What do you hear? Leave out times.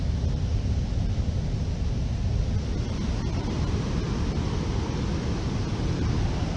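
A large river waterfall, its water rushing in a steady, unbroken noise.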